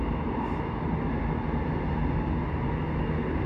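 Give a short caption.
Electric commuter train on the Gyeonggang Line running at a steady speed, heard from on board.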